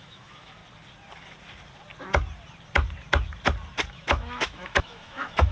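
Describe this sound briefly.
Repeated sharp chopping strokes.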